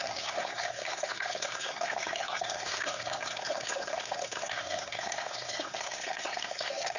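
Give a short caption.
Water trickling steadily from a small garden waterfall into a pond, with many faint clicks over it.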